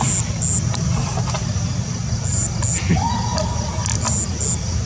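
Outdoor ambience: a steady low rumble under a high, pulsing insect buzz, with a few light clicks. About three seconds in, a single whistle-like call rises and then holds level for about a second.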